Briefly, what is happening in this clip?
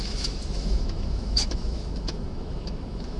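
A car on the road, heard through a dashcam: a steady low rumble, with a few faint, irregular ticks.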